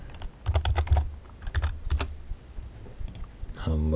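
Typing on a computer keyboard: a quick run of keystrokes about a second in, then a few more around two seconds in, as a short word is entered into a code editor.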